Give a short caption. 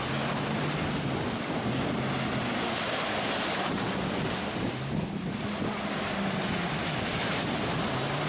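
Surf washing onto the beach in repeated swells, with wind on the microphone. Under it a motorboat engine drones, its pitch rising and falling.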